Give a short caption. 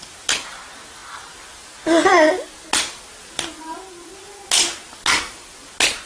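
A small child's open hand slapping a man's cheek.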